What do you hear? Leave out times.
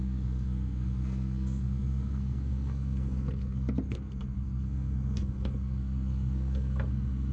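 Steady low mechanical hum of machinery running, with a few light clicks and knocks of handling along the way.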